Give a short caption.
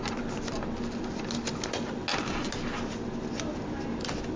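Sheets of origami paper rustling and crinkling as they are folded and creased by hand, with scattered small crackles and taps.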